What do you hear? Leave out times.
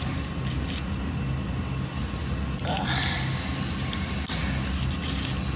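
Small plastic Lego pieces clicking and tapping as they are handled and pressed together.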